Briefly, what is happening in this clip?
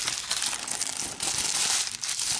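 Thin white wrapping paper crinkling and rustling as fingers unfold it: a continuous run of rustles with many small crackles.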